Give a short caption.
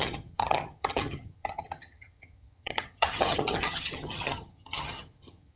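Scissors cutting through a sheet of colored construction paper: a long run of short, crisp snips in irregular clusters, with the paper rustling as it is turned between cuts.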